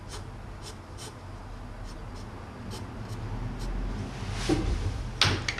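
Pencil scratching on drawing paper in a run of short shading strokes, roughly two a second, a little louder after about four seconds in.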